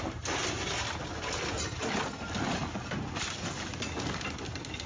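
Side-by-side UTV engine running with a steady low rumble, broken by several loud, rough bursts of noise, the strongest about two seconds in.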